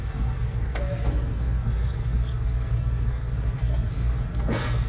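Steady low rumble of indoor room ambience, with a faint indistinct voice about a second in and a brief noise near the end.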